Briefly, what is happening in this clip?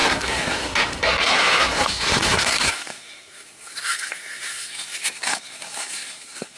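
Camping gear being handled: fabric rustling and a metal mesh grill being moved over a backpack, loud and rough.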